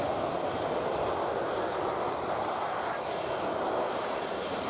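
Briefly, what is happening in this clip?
F-35B's F135 jet engine and lift fan running at hover power, a loud steady roar that holds without a break while the jet hangs and lets down slowly in a vertical landing.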